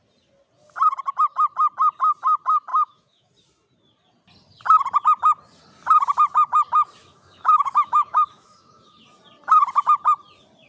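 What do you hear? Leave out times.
Zebra dove (perkutut) cooing. First comes a quick run of about ten staccato notes.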